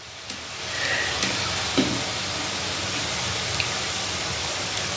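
Pieces of nimki dough deep-frying in hot oil in a kadai: a steady sizzle that swells about a second in, with a few light clicks.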